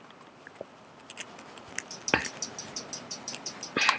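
A makeup brush working face powder: faint brushing with scattered light clicks and taps, and a louder cluster of clicks about four seconds in.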